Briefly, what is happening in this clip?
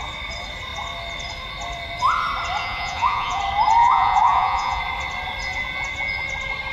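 Northern grey gibbons (Hylobates funereus) singing.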